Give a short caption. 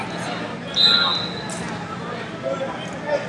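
Wrestling-hall ambience: unintelligible voices of coaches and onlookers calling out in a large room, with several short, high-pitched squeaks and scattered knocks.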